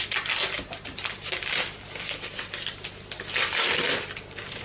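Christmas wrapping paper being torn and crumpled as a small present is unwrapped: a run of rustles and rips, the loudest about three and a half seconds in.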